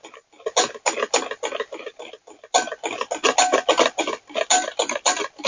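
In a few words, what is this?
whisk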